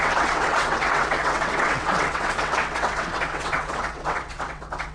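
Audience applauding: many hands clapping densely, then thinning out and fading near the end.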